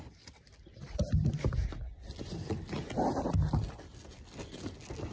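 Irregular knocks and rustling from the awning's canvas and frame being handled close to a handheld phone's microphone, with a sharp knock about three and a half seconds in.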